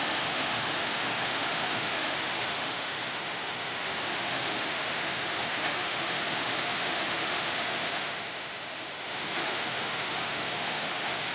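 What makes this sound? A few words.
rain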